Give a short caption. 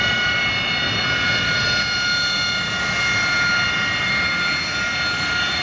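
AV-8B Harrier II's Pegasus turbofan running at taxi idle.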